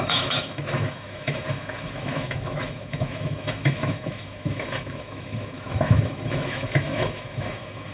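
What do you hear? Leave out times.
A cooking utensil clinking and scraping against a wok while stirring adobo, mixing in cornstarch to thicken the sauce.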